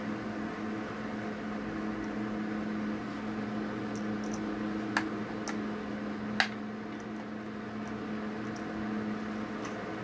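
A steady machine hum with a low tone runs throughout. In the middle come two sharp clicks about a second and a half apart, as a push-on spade terminal is worked onto the tab of a rocker power switch.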